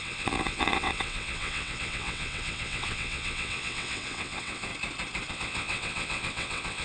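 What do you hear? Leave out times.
River boat's engine running steadily, heard from on board.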